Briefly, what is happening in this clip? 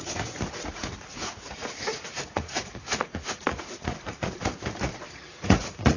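Hands rubbing and tapping a large latex balloon with smaller balloons inside it: a run of quick rubbery squeaks and light taps.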